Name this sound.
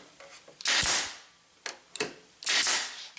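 nail gun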